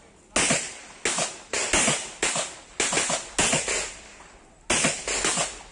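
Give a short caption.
Pistol shots fired in quick pairs and fast strings during a practical-shooting course of fire, each shot a sharp crack with a short echo.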